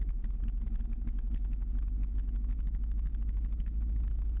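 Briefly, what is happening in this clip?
Steady low rumble of a slow-moving car's engine and tyres on the road, heard from the camera vehicle driving uphill.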